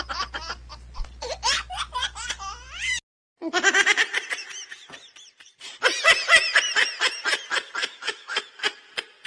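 High-pitched laughter in rapid bursts. It breaks off about three seconds in and starts again a moment later.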